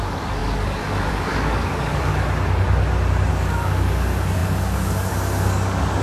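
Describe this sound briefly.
Two-car KiHa 220 series diesel railcar train pulling out of the station past the platform, its diesel engines running under load with a low drone.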